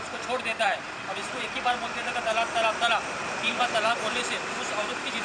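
A man talking into reporters' microphones, with a steady hum of street traffic underneath.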